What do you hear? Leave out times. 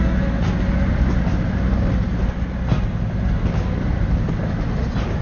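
Land Rover Defender engine running steadily as the 4x4 drives through a shallow river, with water splashing and rushing around the tyres and a few sharp knocks from the stony bed.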